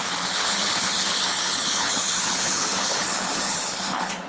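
Grainy propellant powder from WW2 rifle cartridges burning on a paper towel with a steady hiss that fades about three and a half seconds in, followed by a few crackles. The old propellant still ignites and burns.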